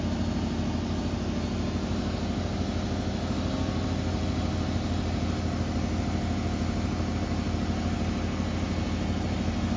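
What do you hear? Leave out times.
An engine runs steadily throughout.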